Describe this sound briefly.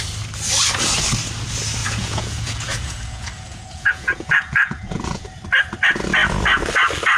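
Rustling and knocking of people moving through leaf litter and settling inside a fabric ground blind.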